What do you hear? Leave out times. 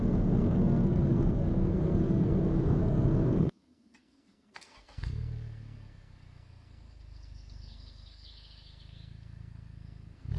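Turbocharged 2.0-litre four-cylinder engine pulling at full throttle at high autobahn speed, heard from inside the car.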